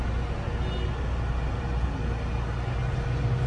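Car engines running with a steady low rumble, heard from inside a car's cabin, with a faint steady hum over it.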